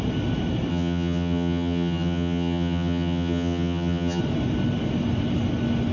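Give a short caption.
Jet airliner cabin noise heard from a window seat: a steady rush of engines and airflow, with a thin steady whine on top and a low drone that drifts slightly in pitch.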